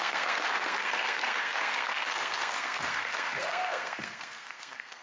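Audience applauding, a dense spread of clapping that fades out over the last second or so.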